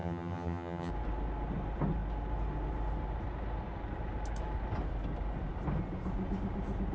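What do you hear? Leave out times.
Diesel engine of a Hino Profia semi-trailer tractor running steadily as the rig manoeuvres slowly.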